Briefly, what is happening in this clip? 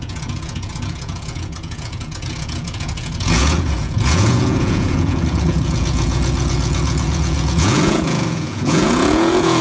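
1970 Chevelle's 350 small-block V8 running through long-tube headers into an H-pipe with no mufflers yet, idling steadily.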